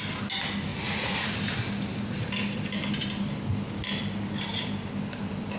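Thin metal wire being drawn through the holes of a wooden beehive frame: faint, short scraping and clicking strokes, about five of them, over a low steady hum.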